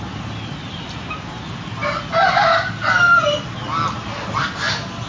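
A rooster crows once, starting about two seconds in, followed by a few shorter, fainter calls.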